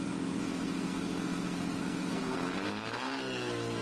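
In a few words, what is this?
car engine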